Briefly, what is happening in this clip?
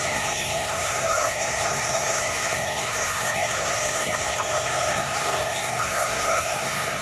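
Angle grinder running with a polishing disc pressed against a stainless steel plate, buffing it. A steady motor whine whose pitch wavers up and down over a hiss of the disc on the metal.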